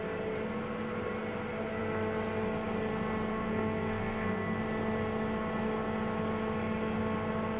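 PET flakes pelletizing line running steadily: a constant machine hum holding several pitches at once.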